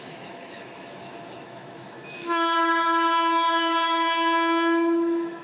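Horn of an Indian Railways electric locomotive sounding one long, steady blast of about three seconds, starting about two seconds in, over a quieter steady noise from the approaching train.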